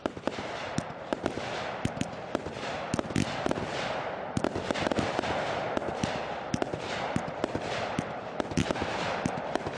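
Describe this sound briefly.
Consumer aerial fireworks firing in rapid succession: a dense, continuous string of sharp bangs and pops with crackle between them.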